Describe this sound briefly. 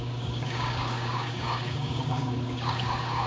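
Homemade concrete metal lathe running with a steady motor hum while an indexable insert takes an aggressive facing cut on C360 brass rod.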